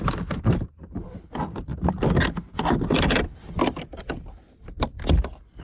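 Plastic interior door trim of a Porsche Panamera being pried with a screwdriver: irregular clicks, scrapes and rattles, with a sharp snap about five seconds in as the handle cover pops free of its clips.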